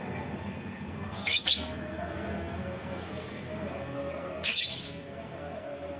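A Fischer's lovebird giving short, shrill, piercing calls: a quick double call about one and a half seconds in, and a single one near five seconds. A faint steady tone lies in the background.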